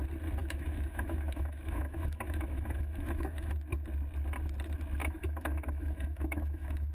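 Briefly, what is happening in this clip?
Surly Ice Cream Truck fatbike on 4.8-inch Knard tyres ridden over dirt singletrack, heard through a handlebar-mounted camera: a steady low rumble of wind and trail vibration, with frequent knocks and rattles as the bike rolls over roots and rocks.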